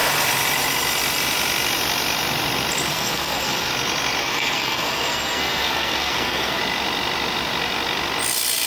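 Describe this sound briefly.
Ryobi belt-and-disc sander running steadily.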